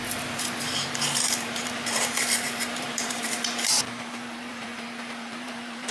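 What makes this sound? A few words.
scissors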